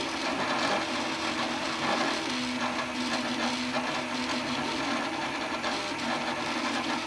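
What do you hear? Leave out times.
3D printer printing: its stepper motors whine in short tones that come and go as the print head moves back and forth, over the steady whir of the print head's cooling fan.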